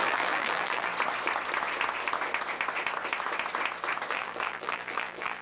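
Audience applauding at the close of a speech: dense clapping at first that thins out into scattered single claps near the end.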